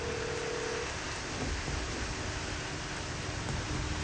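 Steady city street background: a distant traffic hum with no distinct events.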